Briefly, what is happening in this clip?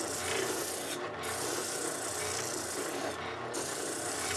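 A spindle sander runs steadily while knife handle scales are pressed against its abrasive sleeve.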